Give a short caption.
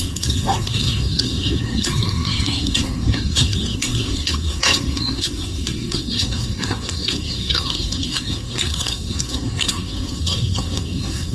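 Eating from a plate: many sharp clicks and taps scattered throughout, with chickens clucking faintly now and then.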